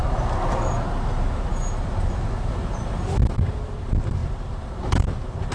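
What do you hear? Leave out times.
Semi truck driving at highway speed, heard from inside the cab: a steady low engine and road rumble.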